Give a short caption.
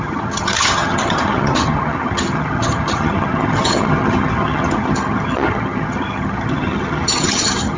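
Aerosol spray paint cans being handled.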